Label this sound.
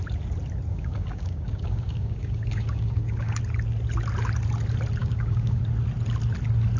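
motorboat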